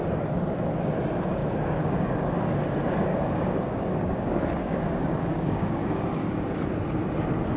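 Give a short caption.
Steady jet engine noise from an Airbus A330-300 airliner on final approach with its landing gear down.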